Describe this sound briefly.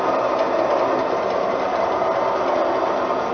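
The drive of a homemade dual-axis solar tracker running as the wheeled tracker moves itself to a new position: a steady, unbroken mechanical hum.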